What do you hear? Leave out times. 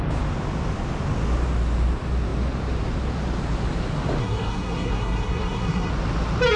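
Bus engine running with a steady low rumble on a muddy mountain road.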